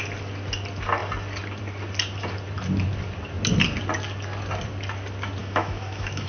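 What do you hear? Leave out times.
Eating by hand close to the microphone: scattered soft clicks and taps of fingers scooping food from plates and dipping into soup, over a steady low hum.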